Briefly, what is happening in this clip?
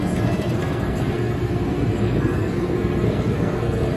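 MTR M-train standing at a station platform: a steady hum.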